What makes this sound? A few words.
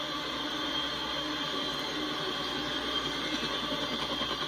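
freight train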